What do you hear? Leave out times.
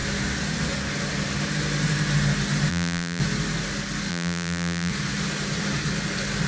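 N gauge model train running on the track helix.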